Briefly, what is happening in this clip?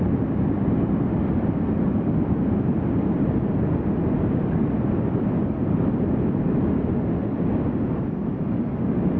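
A freight train's wagons rolling past, with a steady rumble of wheels on the rails.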